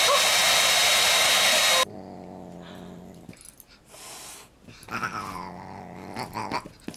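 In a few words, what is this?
hair dryer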